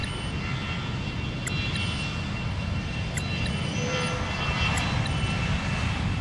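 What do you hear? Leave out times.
Jet aircraft engine running with a low rumble.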